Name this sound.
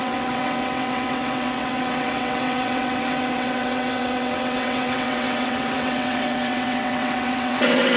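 mallet, jointer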